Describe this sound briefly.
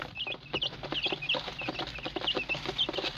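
Flock of young broiler chicks peeping busily while pecking grain from a plastic feeder tray, with many quick taps of beaks on the tray.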